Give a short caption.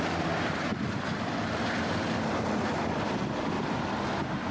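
Road traffic going by alongside.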